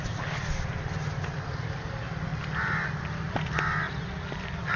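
A crow cawing: four short calls, one right at the start, two close together in the middle and one near the end, over a steady low rumble.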